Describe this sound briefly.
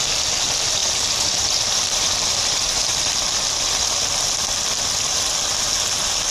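Minced pork and tomato chili sauce (nam prik ong) simmering and sizzling in a wok, a steady bubbling hiss.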